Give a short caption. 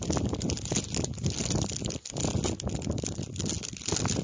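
Wind buffeting the microphone over a wood gas stove's fire burning hard, with crackling from the burning wood.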